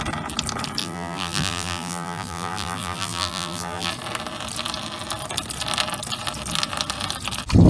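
Old coolant draining from a 1989 Dodge Dakota's opened radiator petcock: a light patter of the thin stream and drips splashing below. Near the end it turns suddenly into a louder, steady pour as the stream lands in the coolant already collected in a drain pan.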